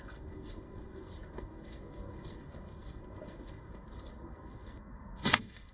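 A single shot from a .22 air rifle, the Rainson Edge-X, about five seconds in: one short, sharp report and by far the loudest sound. Before it comes a faint rapid ticking, about four ticks a second, which stops shortly before the shot.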